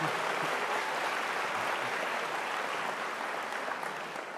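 Audience applauding steadily, slightly quieter near the end.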